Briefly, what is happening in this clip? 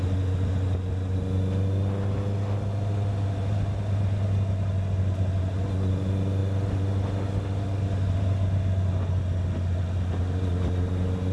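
Honda CBR650R's inline-four engine running, its note stepping up and down with the throttle over a steady low hum.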